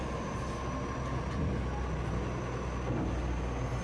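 Automated side-loader garbage truck running with its engine at a steady speed and a steady high whine from the hydraulics as the arm grabs a wheelie bin and lifts it to tip it into the hopper.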